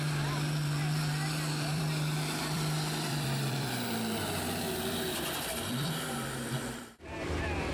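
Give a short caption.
Two diesel pulling tractors, one after the other, each running hard at high revs under the load of a weight-transfer sled, with a steady engine note.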